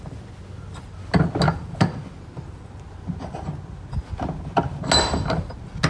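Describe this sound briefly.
Small metal parts handled at a bench vise: a mower deck chute's torsion spring and shaft being levered with a steel rod and clamped, giving scattered clicks, knocks and scrapes.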